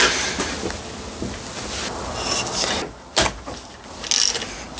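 Socket ratchet wrench working a seized, rusted cylinder-head nut on a British Seagull outboard: a few sharp metal clicks and knocks with faint ticking between. The nut does not feel good under the wrench, as if the stud may snap.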